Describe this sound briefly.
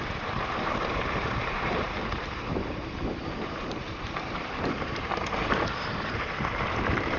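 Wind rushing over the microphone, with the continuous rattle and crunch of a mountain bike's tyres and frame over a rough, stony track on a fast downhill.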